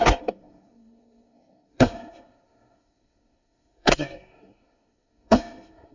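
Shotgun shots at flying ducks: about five sharp blasts spread across a few seconds, the first two in quick succession, each dying away in a short echo.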